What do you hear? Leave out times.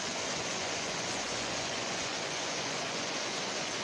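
Heavy rain pouring steadily on trees and garden foliage, an even hiss.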